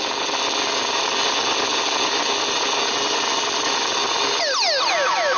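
Several 1/5-scale two-stroke petrol RC buggy engines buzzing at high revs. Close to four and a half seconds in, a nearby engine's pitch falls sharply several times in quick succession.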